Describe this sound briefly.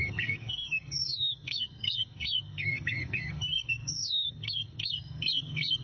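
Oriental magpie-robin singing loudly and almost without pause: a rapid stream of sharp, whistled notes and quick rising and falling phrases.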